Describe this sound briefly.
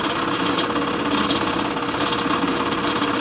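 Drill press running a Kanzawa K-302 power expansive bit No.2 through a wooden board: a steady motor hum under a rapid chatter of the cutter shaving the wood.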